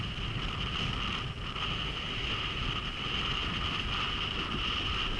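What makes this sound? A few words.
skiing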